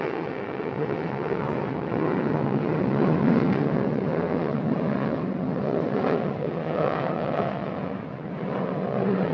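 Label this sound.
jet aircraft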